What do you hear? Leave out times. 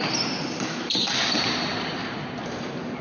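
Floorball play in a reverberant sports hall: trainers squeaking on the sports floor and sharp clacks of sticks striking the plastic ball.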